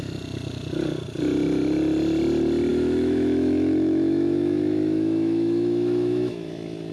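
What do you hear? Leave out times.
Viper 150cc dirt bike engine running at low throttle.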